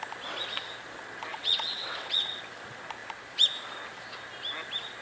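Small birds chirping: a scattered series of short, high chirps, a few louder ones standing out about two and three and a half seconds in.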